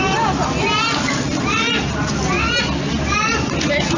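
A child's high-pitched voice calling out in about five short cries, over a background of other voices.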